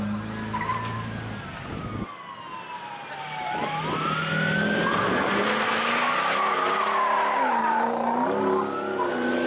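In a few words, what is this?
pickup truck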